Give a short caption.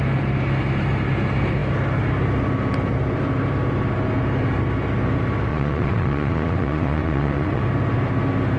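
Diesel engine of a Universal 651 tractor running steadily under way, heard from the cab as an even, loud drone.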